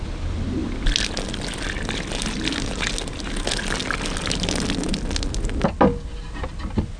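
Soft rustling and crackling of cucumber leaves and vines as a cucumber is picked, then a single sharp knock about six seconds in as a wooden board is set down on a wooden table.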